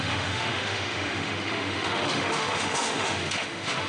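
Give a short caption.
Sliced onions frying and sizzling in hot mustard oil in a pressure cooker pot, stirred with a metal spatula that scrapes and clicks against the pot's sides.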